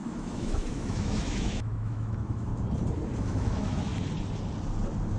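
Wind buffeting the microphone, with a hiss that cuts off suddenly about one and a half seconds in, when a steady low hum starts.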